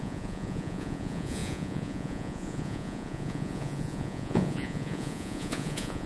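Steady low background hum, with one sharp knock about four and a half seconds in as a clear plastic food container is set down on a table, followed by a couple of light clicks.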